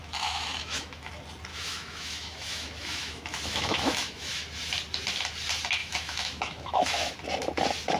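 Mustard seeds sputtering and popping in hot oil in a pan: a soft sizzle with irregular sharp crackles that come thicker from about three and a half seconds in, the tempering stage before the greens go in.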